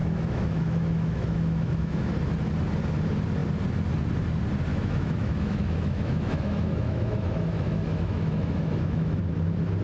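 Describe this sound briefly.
Engines and exhausts of a line of modified cars rolling slowly past one after another in an underground parking garage, a steady low drone.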